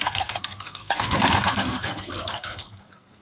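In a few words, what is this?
pigeon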